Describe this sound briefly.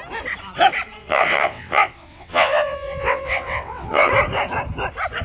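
Dogs barking and yelping over and over.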